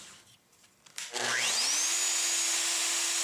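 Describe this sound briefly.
A few handling clicks.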